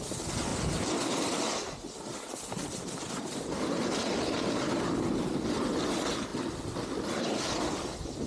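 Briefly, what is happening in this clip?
Wind rushing over the microphone with a snowboard scraping across the snow while riding downhill.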